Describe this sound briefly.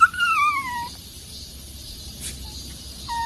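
Small white fluffy dog giving a string of high-pitched, whining howls, about five calls, each sliding down in pitch.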